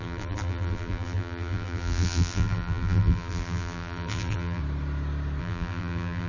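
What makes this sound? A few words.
miter saw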